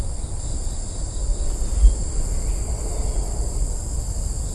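A steady, high-pitched chorus of insects, over a low rumble.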